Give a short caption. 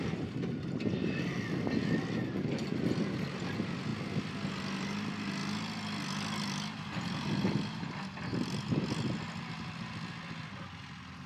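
Kubota farm tractor's diesel engine running steadily under load while pulling a disc plow through dry soil.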